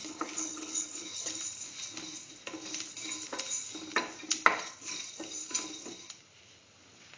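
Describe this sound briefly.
Shallots, ginger, garlic and mustard seeds frying in oil in a steel pan with a steady sizzle, while a spatula scrapes and clinks against the metal.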